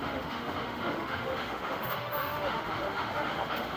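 Tinplate model trains running on the layout, a steady rolling clatter with a regular rhythm of about four beats a second.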